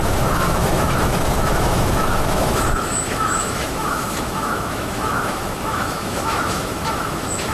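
Outdoor ambience with a low rumble that cuts off about two and a half seconds in, leaving quieter room tone. A short call-like sound repeats about twice a second throughout.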